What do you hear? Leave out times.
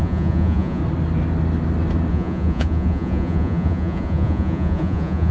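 Steady low drone of an Airbus A320-232's IAE V2500 engines heard inside the cabin, with several steady humming tones under a broad rush.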